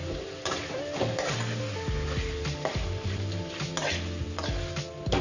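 Metal ladle scraping and stirring sauce-coated chicken pieces in an aluminium kadai, with a sharp scrape roughly every second. The thickening lemon-honey-soy sauce sizzles steadily on high heat underneath.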